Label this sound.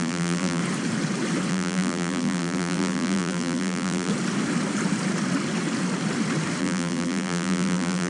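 rain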